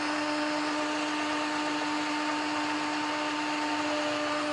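Countertop jug blender running at a steady pitch, blending egg, oil, lemon juice and vinegar into mayonnaise.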